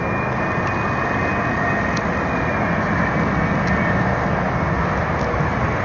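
Fokker twin-jet airliner with rear-mounted Rolls-Royce Tay engines on short final to land, heard faintly at a distance: a steady rushing jet noise with a thin whine that falls slightly in pitch.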